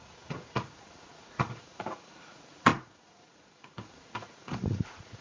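Balls knocking against a garden basketball hoop's backboard and rim and bouncing on paving: a string of sharp, unevenly spaced knocks, the loudest about three seconds in.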